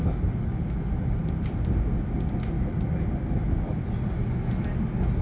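Steady low rumble of a GT6NU low-floor tram running, heard from inside the car, with scattered light clicks and rattles.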